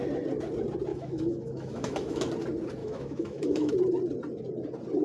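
Domestic pigeons cooing continuously, several birds overlapping, with a few short scratchy noises about one and a half seconds in.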